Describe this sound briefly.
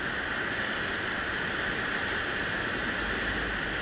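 Steady rushing hiss of Baltic Sea surf breaking along a sandy shore, with no distinct single wave standing out.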